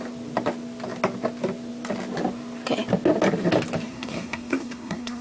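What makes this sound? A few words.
plastic bottles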